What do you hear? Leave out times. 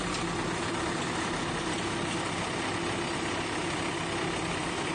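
Diesel engines of a Swaraj 744 FE tractor and an Escorts backhoe loader running steadily.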